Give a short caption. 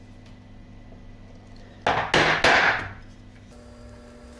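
Steel bench chisel being struck down into pine, chopping out a small recess.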